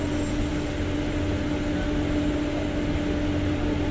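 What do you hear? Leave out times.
Inside a 203-series passenger car fitted with its own power generator: the generator's steady drone with a constant hum, mixed with the train's running noise.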